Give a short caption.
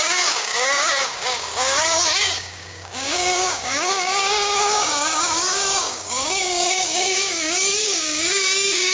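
Traxxas Jato 3.3 nitro RC stadium truck's small glow-fuel engine revving up and down over and over as it is driven.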